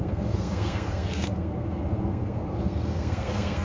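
A brush dragged through dyed faux fur in long strokes to straighten it. Each stroke is a swish that builds and ends in a sharp scratch as the brush clears the fur, one about one and a half seconds in and another building near the end, over a steady low rumble.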